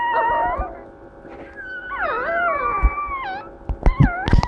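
Newborn Shih Tzu puppies crying: high-pitched squeals that bend up and down in pitch, in three bouts, two puppies at once in the middle one. These are what the owner calls healthy noises. Several sharp knocks come near the end.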